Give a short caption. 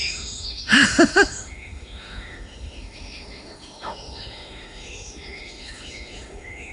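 Small songbirds singing in the treetops: several high chirps and trills overlapping, swelling and fading, over a faint steady outdoor background.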